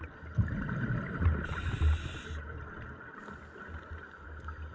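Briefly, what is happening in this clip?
Scuba diver breathing through a regulator underwater.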